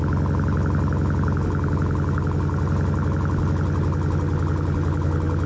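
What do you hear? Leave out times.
2022 Dodge Durango SRT's 6.4-litre HEMI V8 cold-starting on its stock exhaust, heard at the tailpipes.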